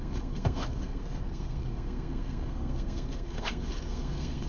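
Steady low room hum, with two faint brief rustles of hands handling wreath materials (pipe cleaners, mesh and ribbon), about two-thirds of a second and three and a half seconds in.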